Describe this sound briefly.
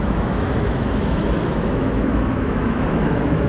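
Steady road traffic: cars and light trucks passing on a busy multi-lane road.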